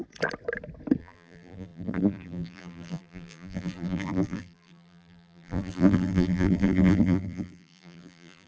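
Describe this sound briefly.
Lake water sloshing and splashing at the surface as a sand scoop is worked through shallow water.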